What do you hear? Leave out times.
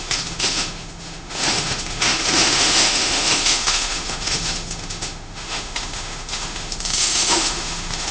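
Plastic packets of dried instant noodles crinkling as they are handled and emptied, with dry noodles rustling and clinking on a steel tray, in uneven bursts.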